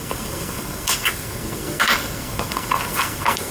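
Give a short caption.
Light, scattered clicks and taps from a WLToys 144001 RC buggy's body shell and chassis being handled and turned over.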